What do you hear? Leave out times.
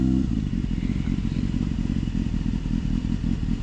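Motorcycle engine idling.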